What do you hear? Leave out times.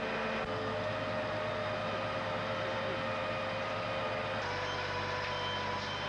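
Heavy log truck's diesel engine running steadily to power its hydraulic grapple crane while logs are lifted and swung, its note shifting several times as the crane is worked.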